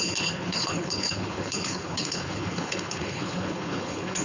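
A steel spoon clinking and scraping against a glass bowl and a steel mixing bowl as grated potato is scraped from one into the other. Light, irregular clinks come thickly in the first half and again near the end.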